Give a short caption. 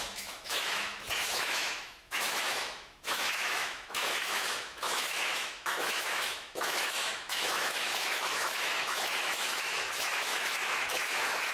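A group of people hand-clapping in a rhythm exercise.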